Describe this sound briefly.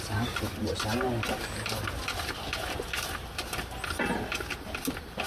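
Paper banknotes handled and flicked through one by one as they are counted, a soft scatter of faint clicks and rustles.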